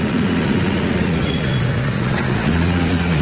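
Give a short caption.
Diesel engines of heavy road-building machines, a motor grader and a backhoe loader, running close by, the engine note stepping up and down as they work.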